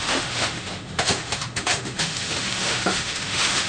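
Polystyrene foam packing being pulled off a plastic-wrapped portable turntable, with plastic bag rustling and crinkling and a few sharp crackles about halfway through.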